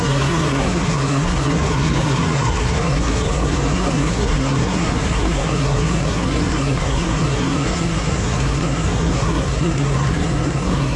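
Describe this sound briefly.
Helicopter engine and rotors running steadily, heard from inside the cabin as a constant loud noise with a steady low drone.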